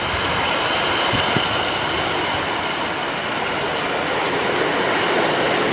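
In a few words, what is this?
rain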